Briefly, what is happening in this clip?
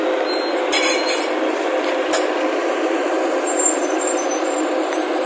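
JCB crawler excavator's diesel engine running steadily under load as the machine tracks along a flatbed trailer deck, with a few faint clicks.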